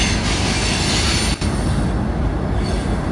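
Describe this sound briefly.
Freight train of tank cars rolling through a curve, with a steady rumble and clatter from the cars. High-pitched wheel squeal rises and fades several times over the passage.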